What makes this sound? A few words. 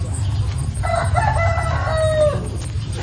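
rooster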